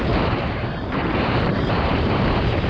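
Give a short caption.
Wind buffeting the microphone of a camera on a downhill mountain bike at speed, over the steady rumble of knobby tyres rolling fast over a gravel and dirt track.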